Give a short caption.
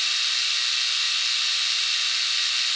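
Machine tool spindle running at a steady speed while drilling a through hole in a small metal part, a steady motor whine with hiss.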